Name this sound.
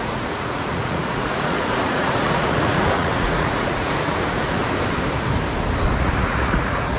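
ocean waves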